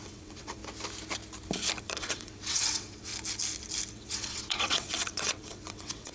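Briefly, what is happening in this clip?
Small plastic shaker bottles of craft sprinkles being handled and shaken: irregular clicks and rattling rustles as tiny beads scatter out onto slime. A faint steady hum sits underneath.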